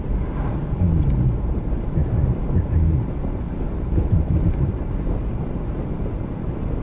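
Car driving along a road: a steady low rumble of road and wind noise on the microphone.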